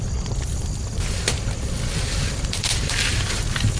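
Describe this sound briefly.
Low steady rumble with a few sharp, isolated cracks.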